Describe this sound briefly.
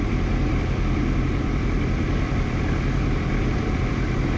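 Single-engine light aircraft's piston engine idling on the ground with the propeller turning, heard steadily from inside the cockpit.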